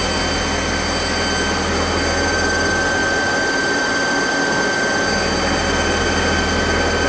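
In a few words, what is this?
CNC lathe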